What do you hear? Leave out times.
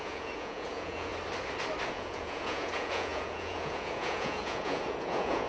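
Subway train running: a steady rushing noise with rapid clattering of the wheels over the rail joints.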